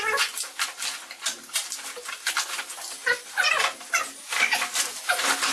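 White plastic parcel wrapping being slit with a box cutter and torn off a cardboard box by hand: an irregular run of crackling rustles and rips.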